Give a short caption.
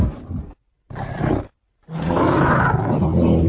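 Sound-designed roars of a zombie Argentinosaurus, a giant sauropod.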